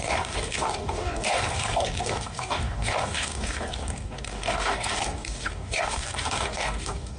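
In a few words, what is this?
water splashing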